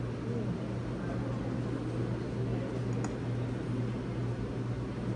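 Steady low hum of a restaurant dining room's background noise, with a faint click of cutlery on a plate about two and a half seconds in.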